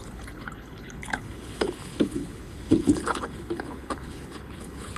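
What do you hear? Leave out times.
Aluminium moka pot and metal camp utensils being handled on a table: scattered clinks and knocks, with water being poured, while coffee is made.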